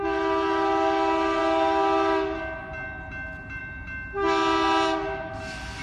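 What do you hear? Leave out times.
Nathan K3HA three-chime air horn on BNSF GE C44-9W locomotive 4750 sounding for a grade crossing: a long blast, a short, a long, a short.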